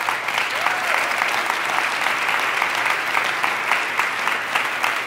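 Audience applauding: many hands clapping together, a dense steady patter that swells in just before and begins to thin out near the end.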